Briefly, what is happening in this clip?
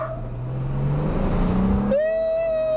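A car's engine is revved hard while its tires squeal, the tires being spun deliberately.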